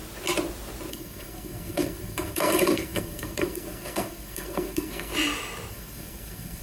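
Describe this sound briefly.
Irregular small plastic clicks and taps of Lego bricks being picked up and pressed together on a tabletop.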